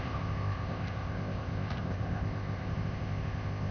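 Car engine running steadily as the car rolls slowly along, heard from inside the cabin as a low, even hum. A brief click about two seconds in.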